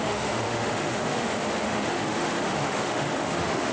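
Steady rushing noise aboard a moving harbour ferry: wind and water with a low, even engine hum underneath.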